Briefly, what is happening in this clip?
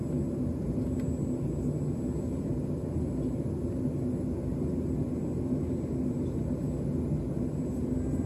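Steady low drone with a steady hum inside the cabin of a McDonnell Douglas MD-83 as it is pushed back from the gate, with a faint thin high whine above it.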